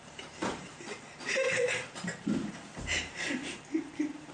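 Stifled laughter from two men, hands over their mouths: short, muffled snickers and chuckles in separate bursts, with a sharp click about half a second in and another near the end.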